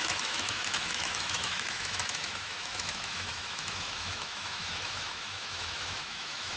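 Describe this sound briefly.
HO scale model trains running over KATO Unitrack and a model truss bridge: a steady, rapid clicking and rattling of small wheels on the rails and track joints.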